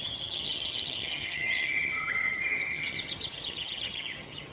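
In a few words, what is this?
bird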